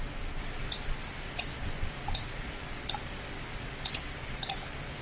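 Computer mouse buttons clicking: a faint series of short, sharp clicks about one every second, a couple of them in quick pairs.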